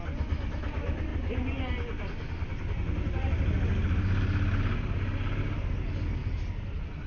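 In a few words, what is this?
voices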